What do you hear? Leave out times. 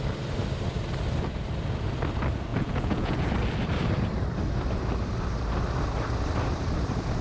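Rental kart engine running at racing speed, with heavy wind buffeting on the microphone.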